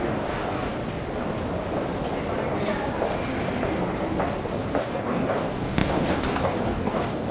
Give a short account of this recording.
idling at Tegel airport, main hall, while waiting for arrival